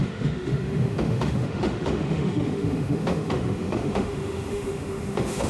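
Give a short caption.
Tobu 9050 series electric train pulling into a station: steel wheels clicking over rail joints and points above a steady rumble, with motor tones slowly falling in pitch as it brakes to a stop.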